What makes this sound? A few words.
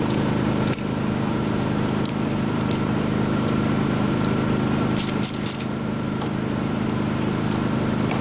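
ratchet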